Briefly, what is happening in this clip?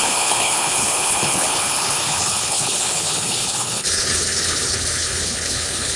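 A jet of water from a pump-fed tube and one-way valve spraying into a large ceramic pot and splashing on the water inside: a steady hiss of rushing water that changes abruptly several times.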